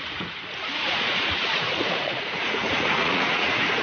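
Small waves breaking and washing up a sandy beach, the surf growing louder about a second in and then holding steady.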